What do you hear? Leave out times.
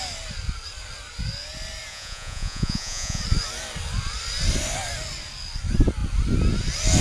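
Tarantula X6 quadcopter's motors and propellers whining, the pitch rising and falling as it manoeuvres and passes overhead.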